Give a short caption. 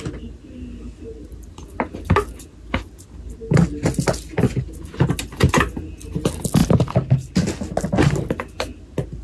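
A tabby cat playing with a toy on carpet.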